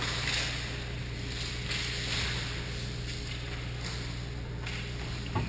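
Ice skate blades scraping and carving on the ice, with hockey sticks clattering in a scramble at the goal mouth, and one sharp knock about five seconds in. A steady low hum lies underneath.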